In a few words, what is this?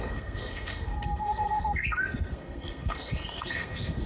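bird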